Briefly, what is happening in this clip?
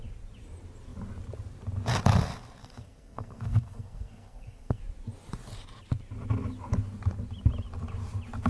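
Handling and rustling noises as the scoped rifle is moved through vegetation.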